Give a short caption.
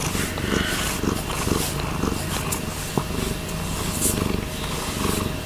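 Domestic cat purring steadily at close range while being stroked.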